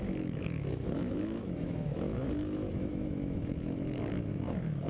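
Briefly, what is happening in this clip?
Dirt bike engine revving up and down without a break as it is ridden hard over a rough dirt track, the pitch climbing and dropping with throttle and gear changes, heard close up from a camera mounted on the bike.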